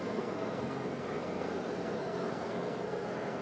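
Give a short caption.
Cabin noise of a Diamond DA40 light aircraft in flight: the steady drone of its piston engine and propeller, mixed with rushing airflow, heard from inside the cockpit.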